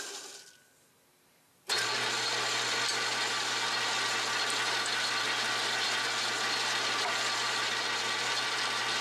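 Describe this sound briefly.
Atlas/Craftsman 12-inch lathe running in back gears while cutting a thread: a steady mechanical gear whine over a low hum.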